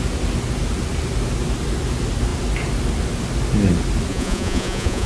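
Steady room noise: an even hiss with a low hum underneath. About three and a half seconds in there is a brief, low vocal sound from one of the men.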